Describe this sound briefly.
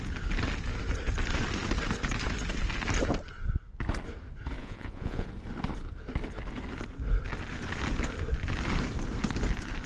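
Norco Fluid full-suspension mountain bike on Maxxis Assegai tyres descending dirt singletrack.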